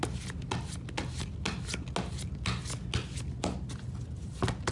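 A deck of tarot cards being shuffled by hand, with sharp card slaps about twice a second and a short pause near the end.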